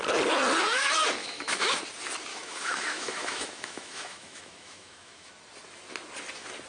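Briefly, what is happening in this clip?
Two-way zipper on a long nylon jacket being worked by hand, with the nylon shell rustling as it is handled.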